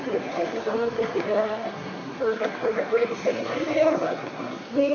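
A woman's voice talking, with no other sound standing out.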